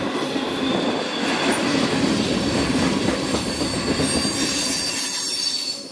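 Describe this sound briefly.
Freight train cars rolling past, wheels running over the rails with high wheel squeal.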